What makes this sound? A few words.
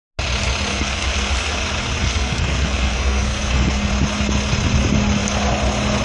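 engine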